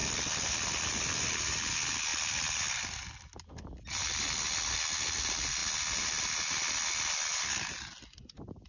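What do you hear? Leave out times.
Power ratchet spinning out the valve-cover bolts on a Cummins 6.7 diesel engine.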